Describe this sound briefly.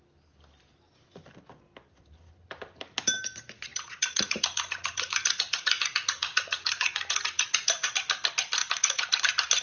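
Eggs being beaten in a ceramic bowl.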